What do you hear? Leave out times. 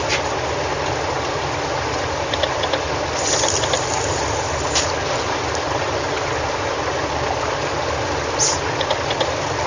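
Steady wash of harbour water against the quay.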